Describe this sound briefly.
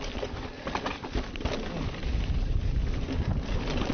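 Mountain bike rolling fast down a rough dirt trail: a steady rumble of tyres and wind on the microphone, with scattered knocks and rattles as the bike hits roots and bumps.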